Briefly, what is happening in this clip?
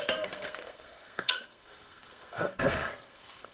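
Metal tyre levers knocking and scraping against a spoked motorcycle wheel's rim as a knobby tyre is worked onto it by hand.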